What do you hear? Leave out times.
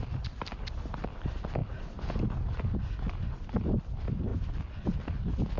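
A horse's hooves drumming steadily on a grass track at a canter, heard from the rider's camera, with a continuous low rumble underneath.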